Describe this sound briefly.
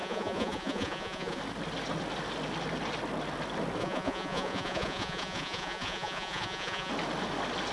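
Steady hiss of heavy rain pouring down in a storm.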